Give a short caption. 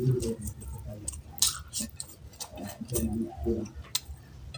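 Close-miked chewing with many wet mouth clicks and lip smacks, a person eating rice and curry by hand.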